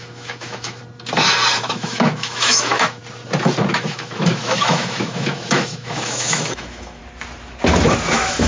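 Handling noises from a wooden, glass-doored printer enclosure cabinet: a series of knocks and clicks, the sharpest about two seconds in. Near the end comes a rougher rustling scrape as a cardboard box is moved.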